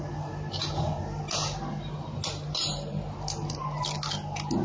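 An egg being cracked by hand over a glass bowl: a series of sharp shell clicks and cracks, the loudest about two and a half seconds in, followed by lighter ticks.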